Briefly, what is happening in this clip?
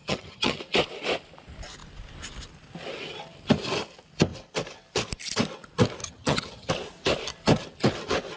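Steel spade chopping down into a wheelbarrow of water-soaked wood charcoal, crunching and scraping as it breaks the char into small pieces.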